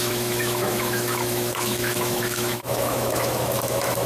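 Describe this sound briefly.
A beagle chewing crunchy dog treats: irregular crunches and jaw smacks, with a steady hum behind in some stretches.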